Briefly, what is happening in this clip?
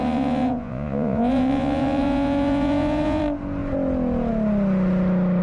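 Lexus IS350's 3.5-litre V6 through an HKS Hi Power cat-back exhaust with an Invidia mid-pipe, heard at the muffler tip on the move.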